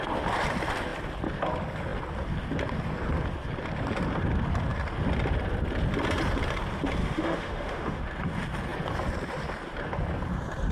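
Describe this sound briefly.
Trek Marlin 6 hardtail mountain bike rolling fast over leaf-covered dirt singletrack: steady tyre rumble and wind buffeting the GoPro's microphone, with the bike knocking and rattling over bumps now and then.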